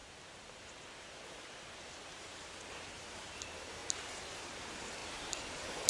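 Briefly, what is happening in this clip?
Outdoor ambient noise: a steady hiss that slowly grows louder.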